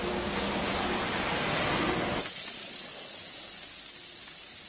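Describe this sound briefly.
CNC laser cutting head cutting metal plate: a steady rushing hiss of the assist-gas jet and the cut.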